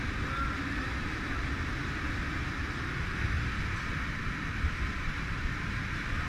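Steady rush of flowing water in a narrow rock slot canyon.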